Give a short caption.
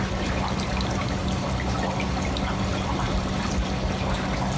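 Water trickling and dripping steadily in a canal stop-plank trench, a continuous patter of small drips, with a faint steady low hum beneath.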